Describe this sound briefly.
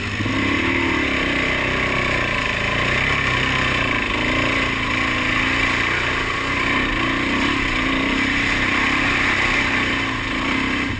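Suzuki DR-Z400 single-cylinder dual-sport motorcycle engine running under load, revving up and down as it is ridden along a wet trail.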